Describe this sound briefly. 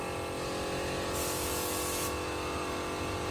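Compressed-air paint spray gun hissing as colour is sprayed onto clay idols.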